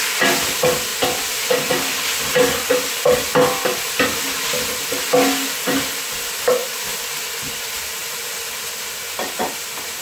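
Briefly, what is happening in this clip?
Wooden spoon stirring chopped onion and red bell pepper in a stainless steel pot, knocking and scraping irregularly against the pot, over a steady sizzle of the vegetables frying in oil.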